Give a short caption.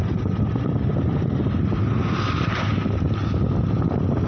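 Motorcycle riding along a road, its engine running under a steady rumble of wind buffeting the microphone.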